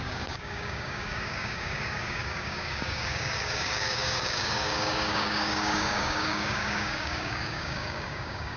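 Scratch-built foam-board RC plane's motor and propeller buzzing as it flies past overhead, swelling to loudest around the middle and then fading. A single sharp click about half a second in.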